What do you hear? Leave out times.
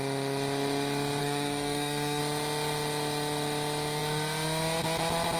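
Portable fire pump's engine running at high revs under load, driving water through the attack hoses.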